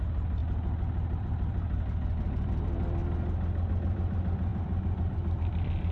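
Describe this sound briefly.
Heavy farm diesel engine running steadily at a constant speed.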